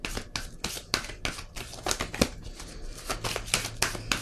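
A deck of tarot cards shuffled by hand: a quick, uneven run of soft card clicks and slides.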